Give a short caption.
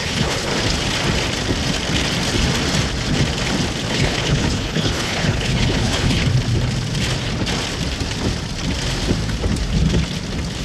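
Heavy rain from a tornadic thunderstorm beating steadily on the car.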